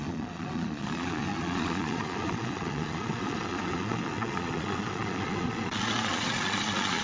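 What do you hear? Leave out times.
Caterpillar D3K crawler bulldozer's diesel engine running steadily as the machine pushes a load of dirt and rock with its blade.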